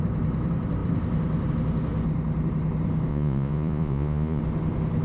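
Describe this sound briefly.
Boat engine running steadily with an even low hum and a rushing wash over it, the boat under way on choppy sea.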